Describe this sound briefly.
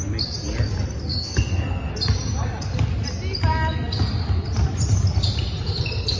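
Basketball bouncing on a gym's hardwood floor amid a crowd's chatter echoing in the hall.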